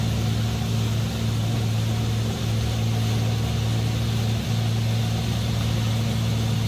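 Sailboat's auxiliary engine running steadily at constant RPM, a low even hum with no change in speed.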